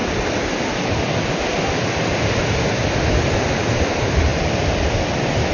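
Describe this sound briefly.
Ocean surf breaking and washing up the beach, a steady rushing, with wind buffeting the microphone in uneven low rumbles.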